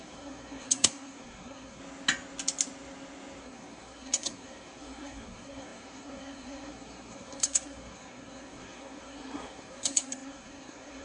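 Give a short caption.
Hand ratchet and socket turning the bolts of a Jeep front differential skid plate.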